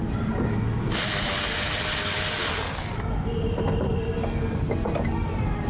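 A power tool runs in one burst of about two seconds, a loud even whirring hiss, with light clicks and knocks of metal parts being handled before and after it.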